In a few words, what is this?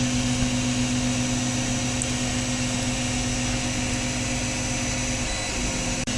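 hum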